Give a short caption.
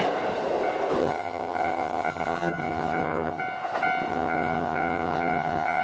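A KiHa 40 diesel railcar passes close by, with engine rumble and wheel noise on the rails.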